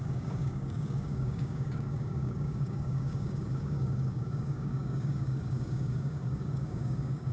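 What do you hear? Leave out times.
Pit Boss pellet grill running: a steady low hum from its fan, unchanging throughout.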